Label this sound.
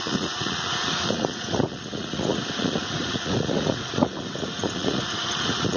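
electric drill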